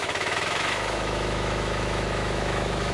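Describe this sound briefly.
Rhinoceros XN08 mini excavator's engine running steadily. The engine runs fine, but the hydraulics build no pressure even with a newly fitted pressure relief valve, so nothing moves.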